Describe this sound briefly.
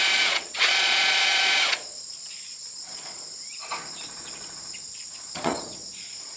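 Power drill running in bursts: two short runs.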